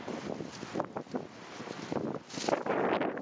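Wind buffeting the microphone: a rough, gusting rush that rises and falls unevenly.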